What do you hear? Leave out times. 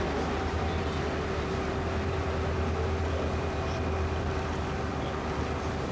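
Indistinct background voices talking on and off over a steady low hum.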